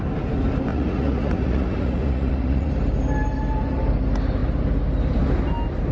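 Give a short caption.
Rubber-tyred Santiago Metro Line 1 train running through a tunnel, heard from inside the front car.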